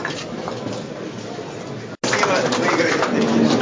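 Large wooden chess pieces knocking on a wooden board over a crowd murmur. About two seconds in, the sound drops out for an instant and gives way to louder crowd chatter.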